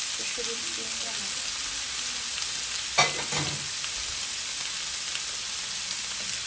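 Bottle-gourd skin strips, peas and broccoli frying in a pan with a steady sizzle, and one sharp clack a little over halfway in.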